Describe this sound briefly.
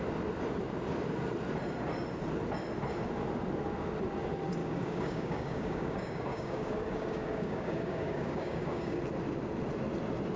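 NYC Subway R46 train running along the station platform for the whole stretch: continuous rumbling and clattering of wheels over the rails with a steady tone underneath.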